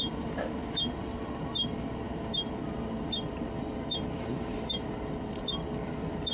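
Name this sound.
ticking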